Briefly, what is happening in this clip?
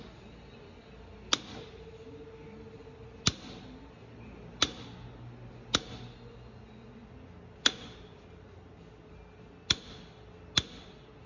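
A hammer taps a socket held on the splined end of a 4WD Tacoma's front axle shaft, driving the shaft back through the wheel bearing hub.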